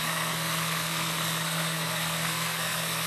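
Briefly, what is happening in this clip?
Hasatsan H2050 hazelnut vacuum harvester running steadily while its three suction hoses pick up nuts: a constant machine drone with an even rushing hiss and no change in pace.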